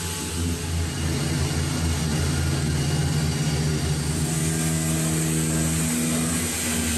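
Air-powered orbital sanders running steadily on the truck's sheet metal, stripping it to bare metal: a steady motor whine with a hiss of noise above it. The pitch shifts about four and a half seconds in, and the sound cuts off abruptly near the end.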